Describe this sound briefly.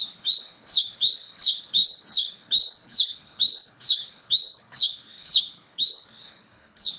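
Brown-throated sunbird (kolibri kelapa) calling its 'wiceh' call.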